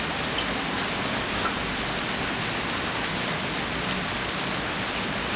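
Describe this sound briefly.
Steady rain: an even hiss with scattered sharp drop ticks on top.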